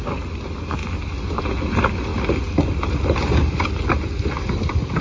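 Chevrolet Suburban driving slowly over a dirt road: a steady low rumble with scattered knocks and rattles from the bumpy surface.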